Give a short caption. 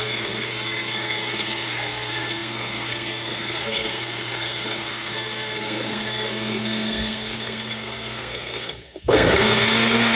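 Bella personal blender running, its blades blending strawberries and milk into a smoothie with a steady motor hum.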